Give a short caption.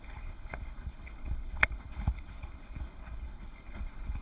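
Mountain bike riding over a gravel dirt road, picked up by a GoPro on the bike or rider: a steady low rumble of tyres and vibration.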